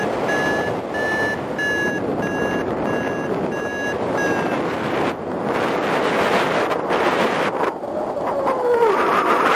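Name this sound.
variometer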